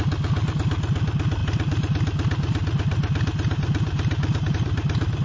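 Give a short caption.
Harley-Davidson Forty-Eight's air-cooled 1200 cc V-twin running through a Vance & Hines exhaust, a steady, low, rapid exhaust pulse.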